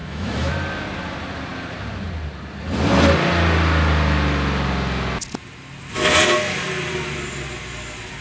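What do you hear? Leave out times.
GM full-size SUV V8 with Kooks long-tube headers, Y-pipe and cat-back exhaust, loud under acceleration.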